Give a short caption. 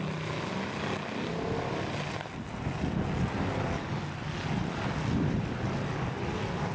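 Several full-size pickup truck engines revving hard together in a demolition derby, their pitch repeatedly rising and falling as the drivers accelerate and back off.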